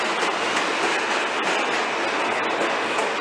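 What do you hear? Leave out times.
New York City subway train running through the station.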